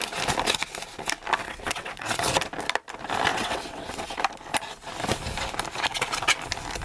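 Cardboard toy packaging being handled and torn open by hand: crackling, rustling and tearing, with a short pause about three seconds in.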